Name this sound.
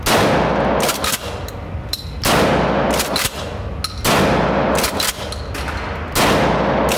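shotgun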